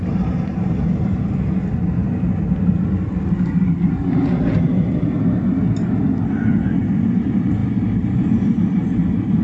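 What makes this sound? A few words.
propane forge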